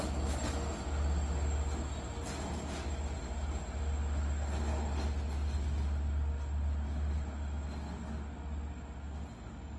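Long Island Rail Road DE30AC diesel locomotive at the rear of a departing bilevel push-pull train, passing close and then drawing away. Wheels click over the rail joints in the first few seconds, a thin high whine carries on throughout, and the sound fades toward the end.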